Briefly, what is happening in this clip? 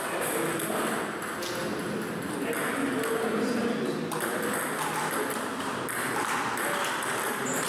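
Table tennis play: a celluloid ball clicking sharply off rubber paddles and bouncing on the table, in short rallies. Voices chatter throughout, with further ball clicks from other tables around the hall.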